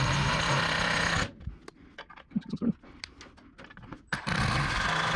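Cordless impact driver running in two bursts while fastening the opener's header bracket into wood. The first burst stops about one and a half seconds in, and a second starts near the end, with a few small handling clicks in the quiet gap between them.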